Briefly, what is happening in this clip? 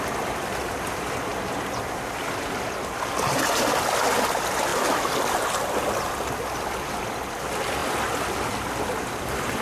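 Sea waves lapping and washing, with two louder surges.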